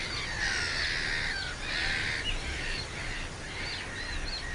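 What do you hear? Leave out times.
Birds chirping over a steady low rumble.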